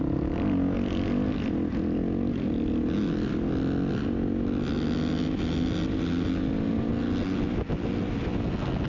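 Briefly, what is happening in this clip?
KTM dirt bike engine running under load, revving up and down through gear changes as the bike rides along.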